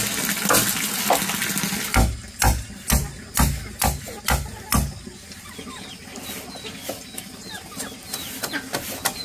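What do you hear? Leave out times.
Chickens clucking.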